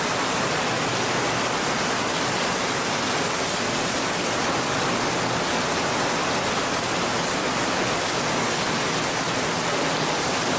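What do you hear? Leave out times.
Rain falling steadily onto waterlogged grass and muddy standing water: a dense, even hiss that never lets up.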